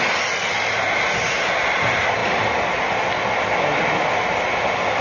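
Small electric wood lathe running while a hand-held turning chisel cuts a spinning wooden handle blank: a steady whirring, scraping cut with no pauses.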